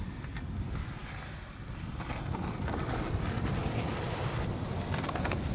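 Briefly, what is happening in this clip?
Skateboard wheels rolling over rough concrete, a steady low rumble, with a few sharp clacks of the board.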